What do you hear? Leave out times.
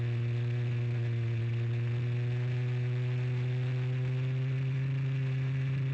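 IAME Leopard 125cc two-stroke kart engine running hard at high revs.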